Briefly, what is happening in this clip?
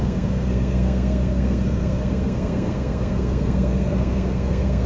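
Light single-engine airplane's piston engine and propeller running steadily in flight, heard from inside the cockpit as a constant low, even drone.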